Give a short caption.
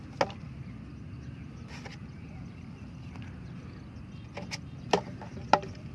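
Scattered short, sharp clicks and taps over a low steady background rumble.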